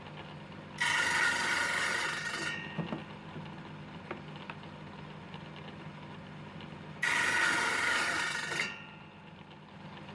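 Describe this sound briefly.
Table saw running steadily.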